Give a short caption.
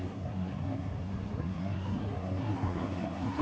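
Motocross bikes' engines revving hard.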